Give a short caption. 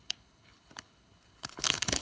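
Clear plastic bag crinkling around a plastic model-kit sprue as it is handled and turned over. A few faint crackles come first.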